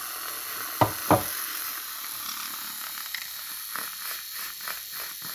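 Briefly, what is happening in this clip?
Handheld battery milk frother whisking coffee cream in a glass.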